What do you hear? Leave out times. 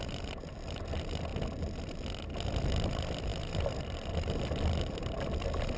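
Kite buggy rolling fast over a hard sand beach: a steady low rumble from its wide balloon tyres and frame, mixed with wind, swelling and easing as it goes.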